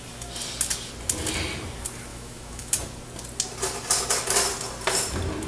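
A sandwich toasting in hot vegetable oil in a frying pan, the oil crackling and popping irregularly, with a few pops close together about four seconds in, over a low steady hum.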